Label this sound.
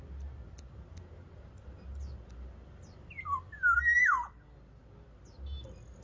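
oriole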